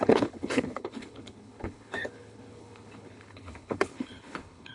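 Scattered clicks, knocks and rattles inside a Toyota Land Cruiser's cabin as it rolls to a stop, with a few short faint beeps. A faint low hum stops about two-thirds of the way through, and a louder knock comes near the end.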